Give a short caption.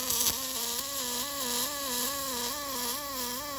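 MIG welding arc on aluminium from a Migatronic Sigma Select 400 running 1.2 mm aluminium wire under pure argon.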